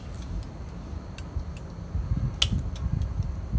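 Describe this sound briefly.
Pruning shears snipping twigs off a ficus bonsai: about five sharp clicks at irregular intervals over a low background rumble.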